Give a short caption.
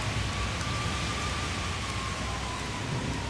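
Heavy rain pouring steadily.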